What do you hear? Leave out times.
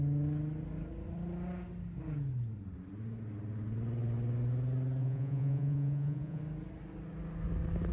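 Straight-piped Volkswagen VR6 engine in a Jetta under way, its revs rising and falling.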